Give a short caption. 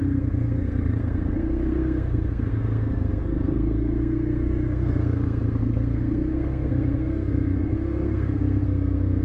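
Single-cylinder four-stroke 250 cc trail motorcycle engine running steadily under way on a dirt trail.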